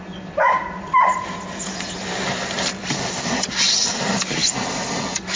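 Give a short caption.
A knife blade sawing through the styrofoam wall of a cooler, squeaking and rasping in a run of strokes.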